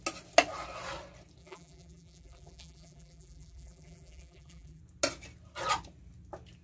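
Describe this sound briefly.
Metal ladle knocking and scraping against a steel bowl as wet, marinated chicken is pushed out into a karahi, with a few sharp clanks.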